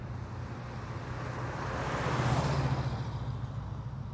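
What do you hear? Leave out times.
Cars driving past one at a time, each pass rising and falling in loudness.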